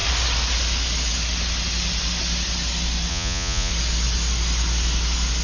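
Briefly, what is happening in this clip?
King fish frying in hot oil, a steady sizzle that holds even throughout, over a low hum.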